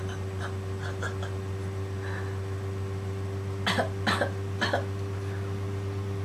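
A man coughing, a quick fit of several short coughs in about a second, roughly three and a half seconds in, while chewing a piece of raw ginger.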